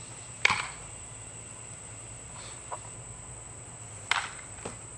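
Sharp knocks of wooden practice weapons and bodies clashing as two people grapple over a wooden staff: a loud knock about a second in and another about four seconds in, with lighter knocks near three seconds and just before the end.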